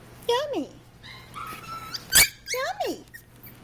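Goldendoodle puppies whining and yipping: a few short, high-pitched cries that slide down in pitch. There is a sharp knock about two and a half seconds in.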